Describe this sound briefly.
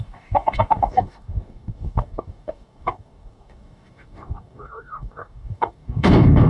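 Chickens clucking in quick runs of short, repeated clucks.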